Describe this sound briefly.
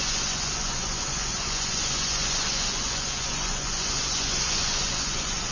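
Gravity-feed airbrush spraying.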